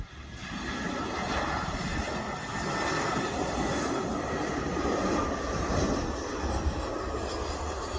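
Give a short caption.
Passenger aircraft's engines running loud as the plane passes, with whining tones that slowly bend in pitch over a broad rush.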